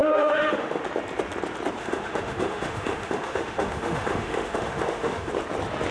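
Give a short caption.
Hoofbeats of trotting horses on the racetrack, a rapid, uneven patter of thuds that slowly fades as the horses move away.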